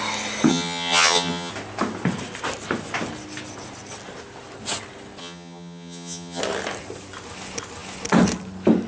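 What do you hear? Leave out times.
Handling noises in a small room: scattered knocks, clicks and rustles as someone moves about handling clothes and furniture.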